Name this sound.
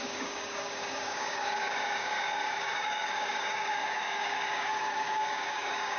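lathe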